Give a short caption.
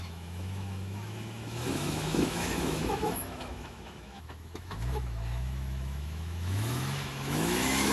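Lifted Jeep Cherokee's engine revving in repeated surges, its pitch climbing and dropping with each push of the throttle as it crawls up a rock ledge.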